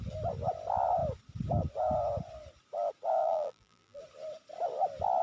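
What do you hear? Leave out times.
Spotted doves cooing over and over in short phrases: the territorial challenge coo of a wild male drawn in by decoys.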